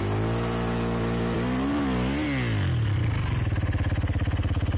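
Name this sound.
motorcycle engine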